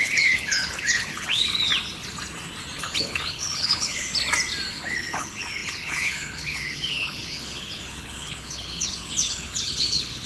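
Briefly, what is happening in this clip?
Birds chirping and calling, with many short, varied calls one after another over a faint low hum.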